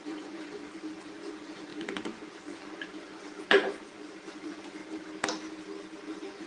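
Hands pressing and patting a potato-stuffed paratha dough ball flat on a floured stone countertop: soft squishing with a few sharp pats, the loudest about three and a half seconds in and another a second and a half later, over a steady low hum.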